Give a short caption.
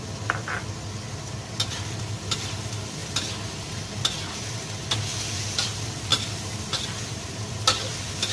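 Diced bean curd and minced pork sizzling in a wok while a spatula stirs them.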